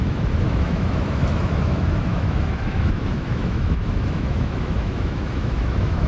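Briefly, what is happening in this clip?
Steady rush of wind and road noise from driving at speed behind the car, heavy in the low rumble.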